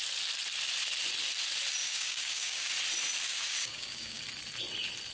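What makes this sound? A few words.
frying pan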